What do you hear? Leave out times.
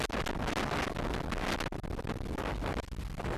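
Motorboat engines running under way, with wind buffeting the microphone. The sound is very loud and steady, with gusty rushes.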